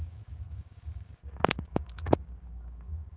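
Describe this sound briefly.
Insects chirring in a steady high-pitched drone over a low rumble of wind on the microphone.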